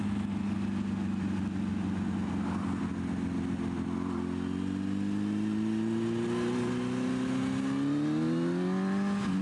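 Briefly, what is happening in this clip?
Honda 919's inline-four motorcycle engine with an aftermarket exhaust, heard from the rider's seat while riding. It runs steadily.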